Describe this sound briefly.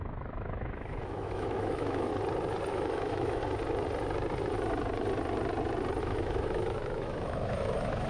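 Sjöfartsverket AW139 search-and-rescue helicopter hovering low overhead during a winch lift: a loud, steady rotor and turbine noise with downwash.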